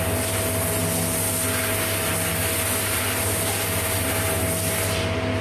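A steady low mechanical hum with a thin, higher steady whine over it, and a high hiss that stops about five seconds in.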